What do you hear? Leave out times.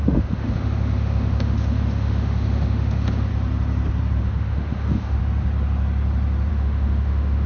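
Mercedes-AMG G65's twin-turbo V12 idling steadily, heard from inside the cabin as an even low hum.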